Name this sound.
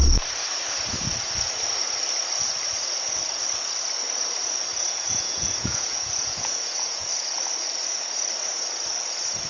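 insects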